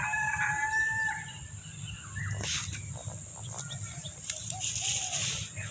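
Rooster crowing: one long drawn-out call in the first second and a half. After it come short low clucks and bursts of crackling rustle in dry leaves.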